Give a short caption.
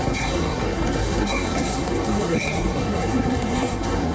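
An EMD GP39-2 diesel locomotive shoves a covered hopper car past, with its engine running, a low rumble, and wheels clicking over the rail joints at a steady pace.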